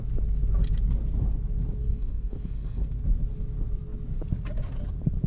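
Cabin noise of an off-road car driving a rough dirt track: steady engine and tyre rumble, with knocks and rattles about a second in and again near the end as it jolts over bumps.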